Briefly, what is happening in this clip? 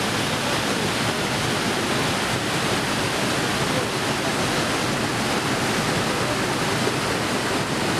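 Small waterfall plunging into its pool and the stream rushing over boulders below: a steady, unbroken rush of water.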